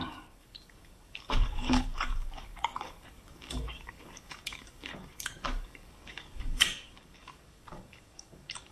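Close-miked chewing of roasted lamb-head meat, with irregular clicks and smacks in several short clusters, and meat being pulled apart by hand.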